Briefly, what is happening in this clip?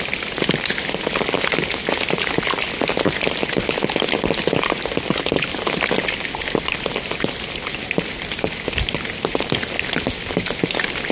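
Rain falling steadily onto a surface: an even hiss with many separate, sharp raindrop impacts throughout.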